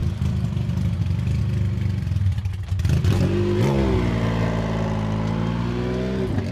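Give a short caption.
Singer DLS Turbo's straight-piped twin-turbo 3.8-litre flat-six idling.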